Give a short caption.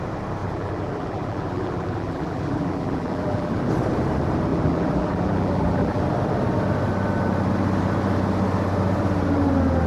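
Heavy diesel earthmoving machinery, a wheel loader and a dump truck, running steadily.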